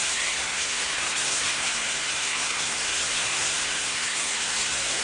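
Homemade double-walled stove running with a steady, loud rushing noise.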